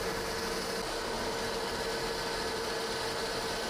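Metal lathe running steadily while machining a steel shaft, a constant machine whine over a steady hiss.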